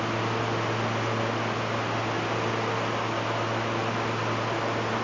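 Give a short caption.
An R160B subway train coasting slowly into an elevated terminal platform, heard as a steady rushing noise over a low hum, with faint tones coming and going.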